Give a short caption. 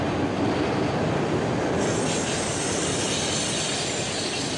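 Freight train of autorack cars rolling past: a steady rumble of steel wheels on rail, with thin high wheel squeals coming and going.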